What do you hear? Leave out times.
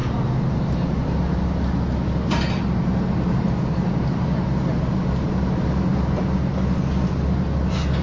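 Onboard running noise of a KiHa 185-series diesel railcar: a steady low engine drone with rail noise underneath, and a couple of sharp clicks.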